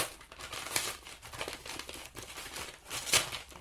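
A paper envelope crinkling as it is handled and pulled open by hand, in irregular rustles, loudest right at the start and again about three seconds in.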